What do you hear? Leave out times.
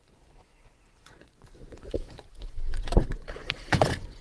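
Knocks and clunks on a fishing boat's bow, with some water splashing, as the bow trolling motor and rod are handled.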